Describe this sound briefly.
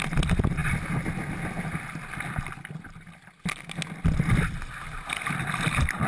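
Shallow beach surf washing and splashing around a GoPro mounted low on a skimboard.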